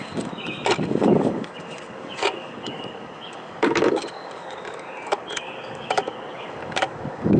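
Scattered sharp clicks and knocks from handling a plastic retractable tie-out reel and taking a spring clamp off its cord, with the loudest knock about four seconds in.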